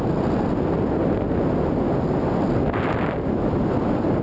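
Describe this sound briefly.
Airflow rushing over the microphone of a camera mounted on a flying RC model plane: a loud, steady roar of wind buffeting.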